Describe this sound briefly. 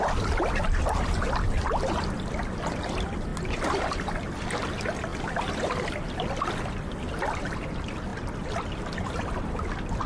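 Small waves of glacial meltwater lapping and trickling at the lagoon's edge.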